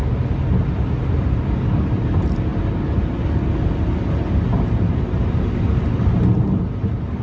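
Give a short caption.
A 190 hp two-litre four-cylinder turbodiesel car accelerating hard, heard from inside the cabin. The engine note climbs slowly in pitch and drops back at each upshift, under steady rumble and road and wind noise that build as the car passes 150 and nears 200 km/h.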